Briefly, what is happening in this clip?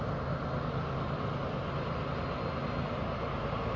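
Voskhod hydrofoil boat running on its foils, its diesel engine droning steadily over the rush of water and spray.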